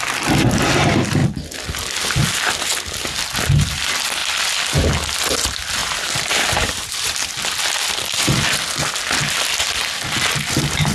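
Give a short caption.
Slime thick with foam beads being squeezed and kneaded by hand, the beads crackling and crunching in dense, irregular bursts.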